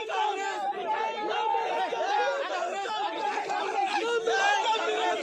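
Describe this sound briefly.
A crowd of men shouting and talking over one another at once, a steady, unbroken din of many voices during a shoving match between protesters and police.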